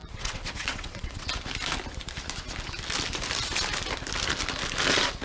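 Clear plastic bag crinkling and rustling as hands open it and pull out a pair of motocross gloves, with scattered small clicks and a louder rustle near the end.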